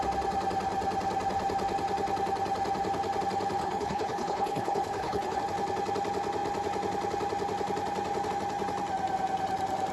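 Janome 8002D four-thread overlocker running at a steady high speed, sewing a trial wide-overlock seam with its cutting knife disengaged: a steady motor whine over the rapid even chatter of needles and loopers. It slows and stops about a second before the end, followed by a couple of faint clicks.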